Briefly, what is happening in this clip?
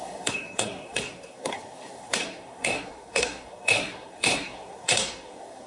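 Hand hammer striking hot steel held in tongs on an anvil, forging a taper.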